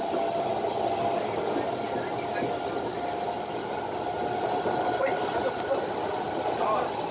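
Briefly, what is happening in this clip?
Interior running noise of a Kawasaki C151 metro train under way: a steady whine from the traction motors that slowly rises in pitch as the train picks up speed, over a constant rumble of wheels on track.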